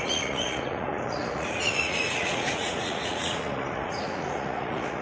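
Small birds chirping in quick repeated notes, one run at the start and another about two seconds in, over a steady outdoor background hiss.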